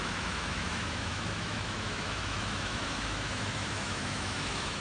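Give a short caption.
Steady hiss of rain and car tyres on wet asphalt.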